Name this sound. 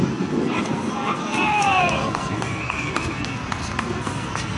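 shouting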